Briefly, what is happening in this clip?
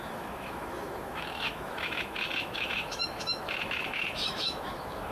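Frogs calling in a chorus.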